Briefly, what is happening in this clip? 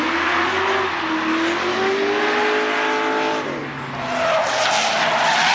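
Chevrolet LS1 V8, modified to about 600 hp, in a BMW E36 drift car. It starts on a steady low engine note.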